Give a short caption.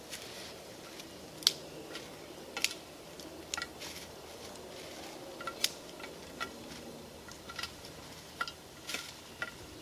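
Old-fashioned hand-cranked popcorn popper being turned.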